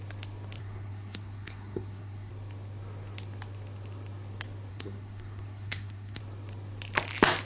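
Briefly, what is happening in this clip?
Plastic squeezy bottle of golden syrup being squeezed, the plastic giving small scattered clicks and crackles.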